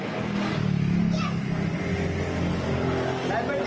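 A motor vehicle's engine running steadily close by, loud throughout, with men's voices over it.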